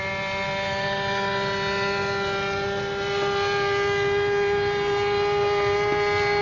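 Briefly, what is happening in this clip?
The small glow-fuel two-stroke engine (OS 46) of a radio-controlled model plane runs at a steady high-pitched whine in flight.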